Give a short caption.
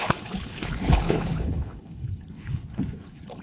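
A rockfish splashing at the surface as it is hauled out of the water by the line beside a fishing kayak, with knocks and rattles of handling on the hull.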